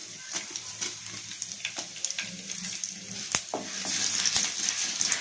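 Mustard and cumin seeds frying in hot oil in a pan for a tempering: a steady sizzle with many sharp pops as the mustard seeds start to splutter, one louder pop a little before three and a half seconds in, and the sizzle growing louder after that.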